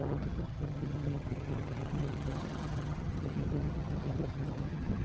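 Wind buffeting the microphone: a loud, choppy low rumble over a steady haze of outdoor noise.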